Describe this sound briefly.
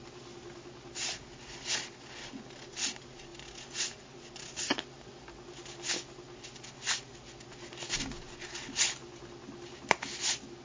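Yu-Gi-Oh! trading cards being slid one by one from the front to the back of a held hand of cards.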